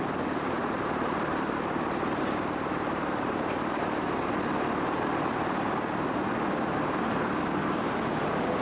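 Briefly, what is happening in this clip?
VR Sr1 electric locomotive running slowly with a train of coaches, a loud steady rumble with a low electrical hum.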